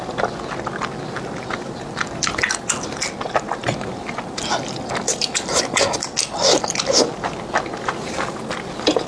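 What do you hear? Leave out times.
Close-miked wet mouth sounds of eating thick, slippery starch noodles in chili-oil broth: irregular clusters of sharp, smacking clicks as the noodles are sucked in and chewed.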